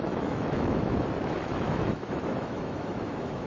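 A steady rushing noise with no speech, like wind or rumble on the microphone.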